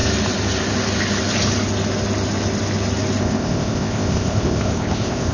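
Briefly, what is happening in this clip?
Chopped tomatoes and green peppers simmering and sizzling in oil in a frying pan.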